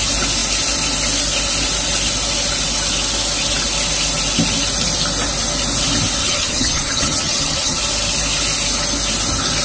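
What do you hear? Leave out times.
Kitchen tap running steadily into a stainless-steel sink, the stream splashing over hands as they rinse pieces of fish.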